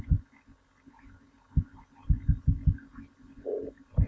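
Soft, low thumps at an uneven pace over a faint steady hum: two near the start, one a little before two seconds, then a quick run of about six. A brief faint mid-pitched sound comes just before the end.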